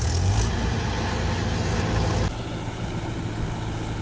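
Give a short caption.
Diesel engines of a Mahindra 475 DI tractor and a JCB backhoe loader running under load as they work the tractor free of deep mud.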